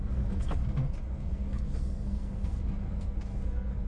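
Scania S500 truck's engine running steadily at low speed, with a few knocks and rattles about a second in.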